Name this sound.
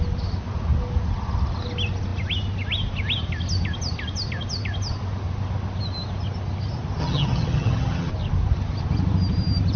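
northern cardinal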